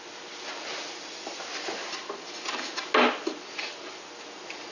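Laminated particleboard bookcase panels being handled and shifted: light rubs and clicks, and one sharp wooden knock about three seconds in.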